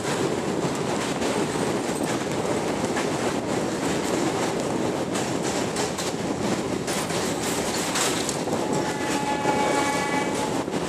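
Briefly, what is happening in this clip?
Passenger train running at speed over a steel truss bridge and on beyond it, heard from the side of a coach: a steady rumble of wheels on rails with clickety-clack.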